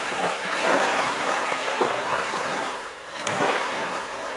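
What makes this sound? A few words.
waves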